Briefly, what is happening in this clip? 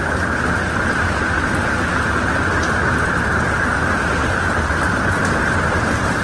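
Steady, even rain falling on a screened pool enclosure, its wet tiled deck and the pool water.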